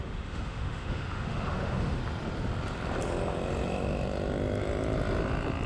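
Wind buffeting the microphone and road rumble from a moving two-wheeler on the road. About halfway through, a steady engine note joins in.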